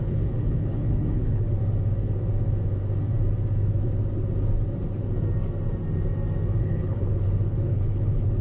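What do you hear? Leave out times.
Volvo L60H wheel loader's diesel engine running steadily under load while it pushes a V-plow through snow drifts, heard from inside the cab. There is a faint steady whine above the low engine drone.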